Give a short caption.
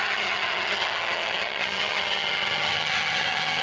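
Powered parachute's engine and propeller.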